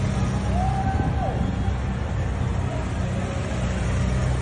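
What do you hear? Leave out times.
A motorcade of cars and police motorcycles passing close by, its engines giving a low steady rumble, with faint voices from onlookers.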